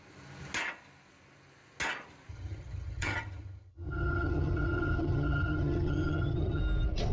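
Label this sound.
sledgehammer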